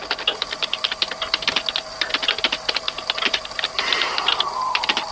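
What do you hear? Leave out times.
Typing on a computer keyboard: a quick, irregular run of key clicks, with a faint steady hum underneath.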